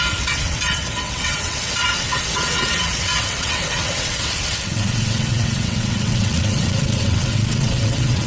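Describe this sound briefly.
Butter and chopped onions sizzling on a large flat iron griddle (tawa), with a steel spatula striking and scraping the iron.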